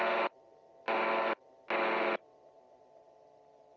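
Gyroplane engine and propeller noise heard over the headset intercom. It cuts off abruptly about half a second in, comes back in two short bursts of about half a second each, then drops to a faint steady engine hum, as the microphone opens and closes.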